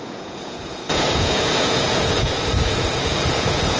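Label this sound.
naval gun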